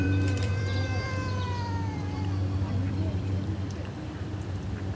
Whiteknights Lake, Reading, UK - The public welcoming the arrival of six beautiful cygnets
This is the sound of six cygnets, recently born to a pair of swans whose nest is up in the top lake. Their tiny sounds and beautiful little fluffy bodies hold huge appeal for everyone who is excited about the arrival of spring. Many people were taking photos of the swans and stopping to admire the little family. Recorded with a pair of Naiant X-X microphones.